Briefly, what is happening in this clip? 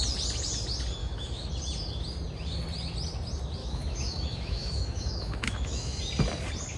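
Many wild birds chirping and singing together in woodland, over a steady low rumble.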